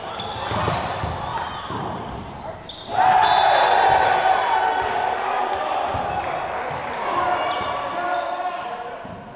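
Live game sound from a basketball gym: a basketball bouncing on the hardwood under players' and spectators' voices echoing in the hall. About three seconds in, the voices swell suddenly into a loud burst of shouting, then die away.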